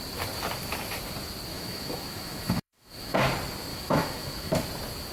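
Three sharp knocks on the timber of a wooden house frame, the first the loudest, with a steady high insect trill behind.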